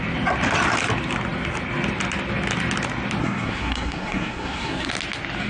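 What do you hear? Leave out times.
Household handling noises.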